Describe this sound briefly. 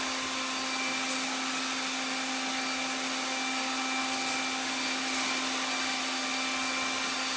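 Several robot vacuum cleaners running at once: a steady whirring hum of their motors and brushes.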